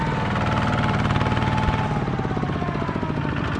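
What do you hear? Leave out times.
Single-cylinder diesel engines of Kubota two-wheel walking tractors running under load as they drag trailers of rice through mud. The engine note changes abruptly a few times.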